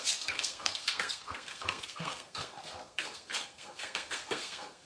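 A dog's feet on interlocking foam floor mats: quick, irregular footfalls with claw scuffs as it dashes out to a toy, loudest at the start, then softer, sparser steps as it walks back.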